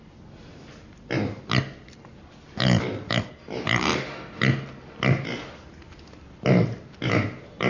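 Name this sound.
animal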